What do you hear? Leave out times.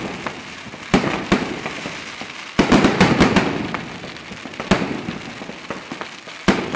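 Mascletà: rapid volleys of loud firecracker bangs from a daytime pyrotechnic display.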